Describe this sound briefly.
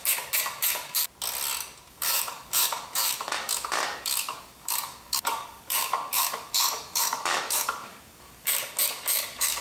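Hand ratchet clicking as a fastener at a motorcycle's front axle is turned.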